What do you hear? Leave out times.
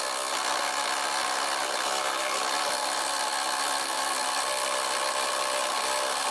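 Small DC motor driving a homemade scroll saw through a crank, the fretsaw blade stroking up and down. For most of the time the blade cuts a thin sheet fed by hand, a loud steady rasp over the motor's whine.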